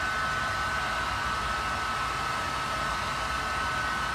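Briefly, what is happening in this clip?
Steady rush of air from a hotel room's ventilation or air-conditioning system, with a faint high whine that shifts slightly in pitch.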